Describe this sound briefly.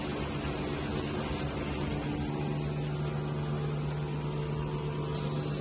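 Facial tissue folding machine running: a steady mechanical hum from its drive motors and gearboxes with a constant low drone.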